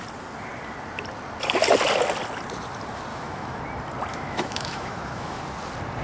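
Water splashing in two short spells: a brief splash at the start and a longer one about one and a half seconds in, with a few faint clicks later.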